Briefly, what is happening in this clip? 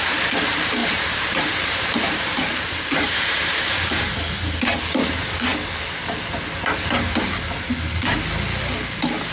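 Raw beef cubes searing in hot oil in a non-stick frying pan.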